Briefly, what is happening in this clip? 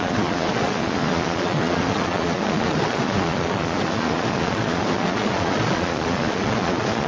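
Steady rush of flowing water, an even noise with no distinct events.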